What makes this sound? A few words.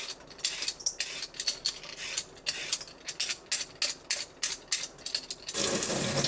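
water tap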